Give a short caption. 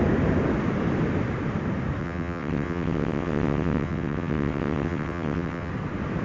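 Suzuki SFV650 Gladius's V-twin engine running at road speed, mixed with wind rush on the microphone; it swells louder and eases off a few times.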